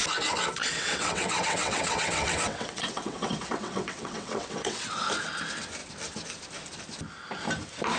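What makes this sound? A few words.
power tool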